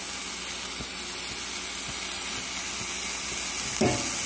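Lion's mane mushroom pieces sizzling steadily in a dry pan with no oil, giving up their moisture as they brown. A brief knock comes about four seconds in.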